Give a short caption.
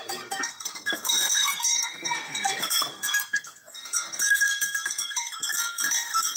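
A flock of goats and sheep jostling and feeding at a trough.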